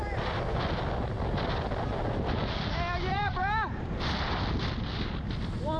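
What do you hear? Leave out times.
Steady, loud wind rush on a helmet-mounted microphone from riding a fast electric scooter.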